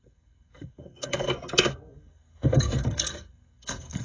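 Plastic model-kit parts trees being handled: three spells of clatter and rustling as a sprue is lifted off a cutting mat and the next one is brought in.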